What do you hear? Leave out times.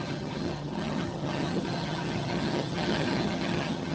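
Passenger train running at speed, heard from an open coach doorway: a steady loud rush of rolling noise with the wheels clicking over rail joints.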